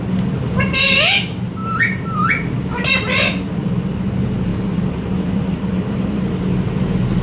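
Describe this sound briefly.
Rose-ringed parakeet squawking: a string of short, sharp calls that hook upward in pitch, mixed with a few clicks, over a steady low hum.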